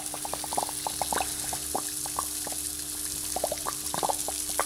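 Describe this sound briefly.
Gas bubbling up through the water in the bucket reservoir of a homemade plate-stack electrolysis cell (HHO generator).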